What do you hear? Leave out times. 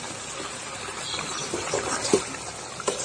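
Pork pieces sizzling as they fry in a kadai, with a spatula scraping and knocking against the pan.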